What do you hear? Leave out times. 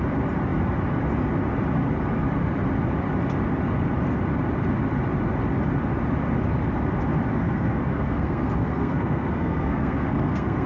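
Steady cabin noise of an airliner in cruise: a constant low rumble and hiss from the engines and the air rushing past the fuselage, heard from inside the cabin.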